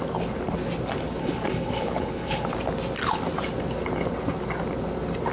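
A man chewing a mouthful of sauce-covered boneless honey barbecue chicken wing: faint wet mouth clicks and smacks, with one louder smack about three seconds in.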